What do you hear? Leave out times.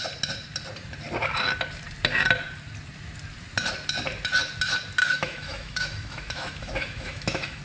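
Food stir-frying in oil in a wok: sizzling.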